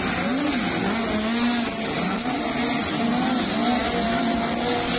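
Several race car engines running together, their pitch rising and falling repeatedly as the cars go around the track.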